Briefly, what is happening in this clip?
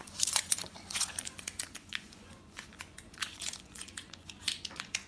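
Irregular crinkling and small clicks as plastic packaging and small toy parts are handled.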